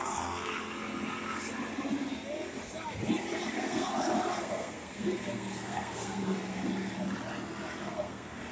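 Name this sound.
race car engines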